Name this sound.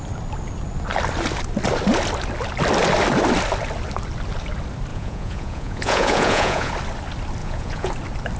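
water splashing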